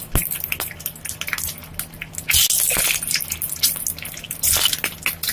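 Hot mustard oil in a pan popping and sizzling as pricked boiled eggs are set into it, with scattered sharp pops and short bursts of hissing about two and a half and four and a half seconds in.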